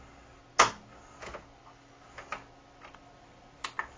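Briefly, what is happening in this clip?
VHS mechanism of a Sanyo FWZV475F DVD/VCR combo loading a cassette and threading the tape. A faint steady motor hum runs under a series of mechanical clicks and clunks.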